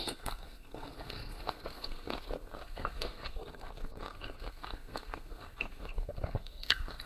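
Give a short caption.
Close-miked chewing of shell-on shrimp, with crisp, irregular crunches and crackles as the shells break between the teeth.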